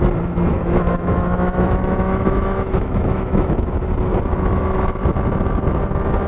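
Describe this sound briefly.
Motorcycle engine running at highway speed under heavy wind rush on the microphone and wet-road noise.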